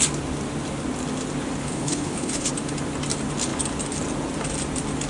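Small metal clicks and clinks of a stainless steel U-shackle and its screw pin being handled, with one sharper click just after the start and scattered light clicks later on. A faint steady low hum runs underneath.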